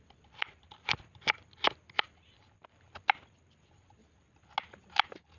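Kitchen knife chopping carrots on a wooden cutting board: sharp knocks at an irregular pace, about ten in all, with a pause of a second or so near the middle.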